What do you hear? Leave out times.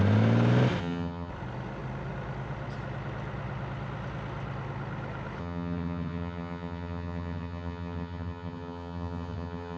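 Off-road trial truck diesel engines. First a loud engine working hard up a slope.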